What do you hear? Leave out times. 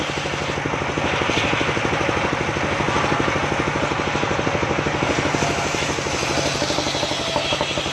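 Engine-driven mobile circular sawmill ripping waru wood boards lengthwise: the engine runs steadily under the noise of the large blade cutting.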